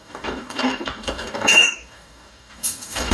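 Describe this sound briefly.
Kitchen clatter as things are handled and moved.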